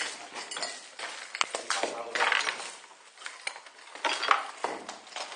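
Irregular clinks, rattles and knocks of equipment being carried and handled, with a few sharp metallic clicks among the rustling.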